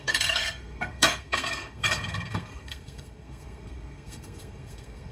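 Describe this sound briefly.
Kitchenware clattering.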